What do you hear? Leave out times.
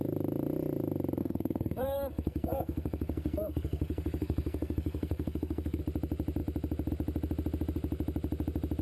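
Dirt-bike engine idling steadily.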